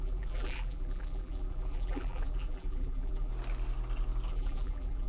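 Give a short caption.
A person drinking sparkling water straight from an aluminium can in one long pull, with a few faint gulps and liquid sounds, over a steady low electrical hum.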